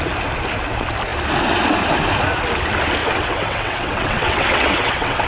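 Small waves lapping and washing over the stones and rock slabs of a lake-like sea shore: a steady wash that swells a little twice.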